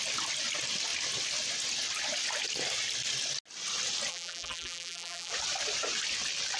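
Small mountain stream trickling over rocks, a steady light rush of water with small splashes. It drops out for a moment about halfway through.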